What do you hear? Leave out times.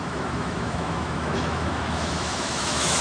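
Ryko SoftGloss Maxx 3 touch-free car wash spraying a car with high-pressure water jets, a steady loud hiss.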